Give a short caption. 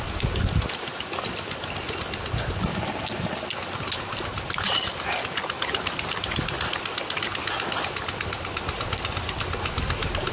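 Eating sounds: crunchy chewing of fresh shredded vegetable salad, with wind buffeting the microphone in low gusts.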